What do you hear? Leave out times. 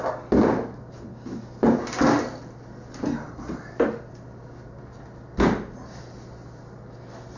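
Irregular knocks, taps and clatters on a hardwood floor from a wooden crutch, a push broom and a box being bumped and pushed along, with hopping footfalls, over a steady low hum.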